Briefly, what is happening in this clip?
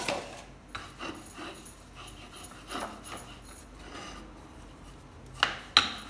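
Paratha dough being worked on a wooden board and rolled out with a wooden rolling pin: soft rubbing and rolling, broken by several sharp knocks of the pin and hands against the board, with metal bangles clinking on the wrists.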